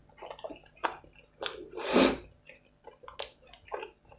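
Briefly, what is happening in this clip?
Close-up eating of butter chicken curry with rice: irregular wet chewing and lip-smacking clicks, with a few louder bursts.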